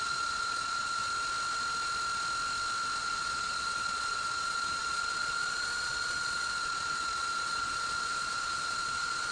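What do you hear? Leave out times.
A GEPRC CineLog35 3.5-inch FPV drone's brushless motors and propellers whining steadily in cruise flight, loud, with a high steady tone that creeps slightly higher in pitch over the flight.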